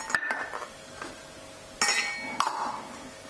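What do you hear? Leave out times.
Small stainless steel bowls clinking against a glass mixing bowl and each other as spices are tipped out of them.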